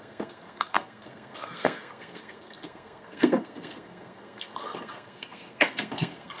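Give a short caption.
Close-up mouth sounds of a person eating a sauced bone-in chicken wing: wet chewing, lip smacks and sucking, with irregular sharp clicks.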